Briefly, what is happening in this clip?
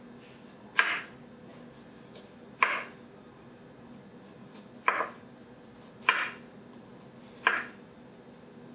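Imarku 8-inch chef's knife dicing an onion on a cutting board.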